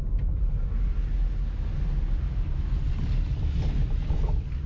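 Car cabin noise from a moving car: a steady low road and engine rumble with a hiss of wind and tyre noise over it, the hiss growing a little stronger in the second half.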